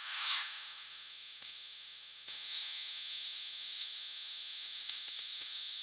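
Handheld gas torch burning with a steady hiss while it heats a stuck bearing race on an axle shaft, with a few faint clicks near the end.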